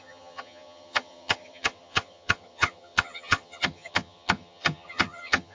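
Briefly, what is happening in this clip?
Ratchet strap being cranked tight around heavy timbers.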